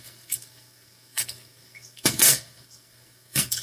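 A few sharp plastic clicks and taps from a small clear plastic pearl storage case being handled on a wooden table, the loudest about halfway through.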